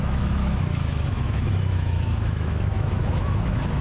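Loud, steady low rumble of street traffic and running engines.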